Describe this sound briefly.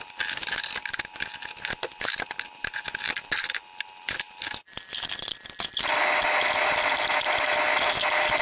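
Small clicks and rattles of hand-stitching a leather belt: a needle, thread and steel pliers handled and pulled through the leather, with a metal buckle on a wooden board.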